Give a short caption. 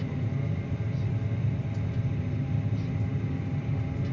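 Claas Axion 850 tractor's six-cylinder diesel engine running steadily under the load of a reversible plough in work. The low rumble holds even throughout, with a faint steady high whine over it.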